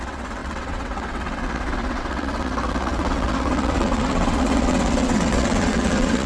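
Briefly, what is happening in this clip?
LMS Stanier Class 5 steam locomotive 44932 working hard as it approaches and passes at speed with a railtour train.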